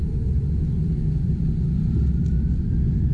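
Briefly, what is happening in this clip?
Airbus A330-200's twin turbofan engines at takeoff power with runway rumble, heard from inside the cabin over the wing.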